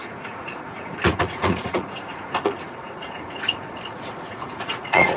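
A faint trickle of water poured from a gooseneck kettle into a pour-over dripper, then a few light knocks and clinks, and a louder knock with a short ring near the end as the kettle is set down on its base.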